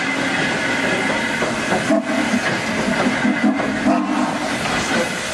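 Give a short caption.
Steam locomotive No. 734, a 2-8-0, hissing steam steadily while it stands on a turning turntable.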